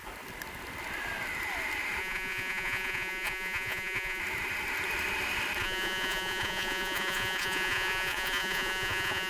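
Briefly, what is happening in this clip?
Wind rushing steadily over the action camera's microphone in paraglider flight.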